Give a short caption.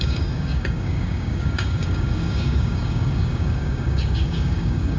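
Steel V-belt pulleys from a tiller mule drive clinking against each other as they are handled.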